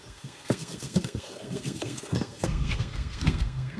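A filleting knife and a rig shark fillet being worked on a plastic cutting board on a stainless steel bench while the fillet is skinned: scattered taps, knocks and scrapes.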